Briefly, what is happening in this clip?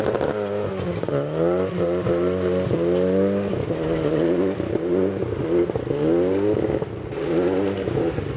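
Renault Clio rally car's engine revving up and dropping back again and again.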